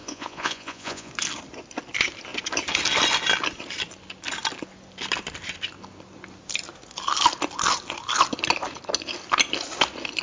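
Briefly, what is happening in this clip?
Close-miked crunching and chewing of crispy battered fried chicken and shrimp, a run of irregular crackly crunches with louder spells as fresh bites are taken.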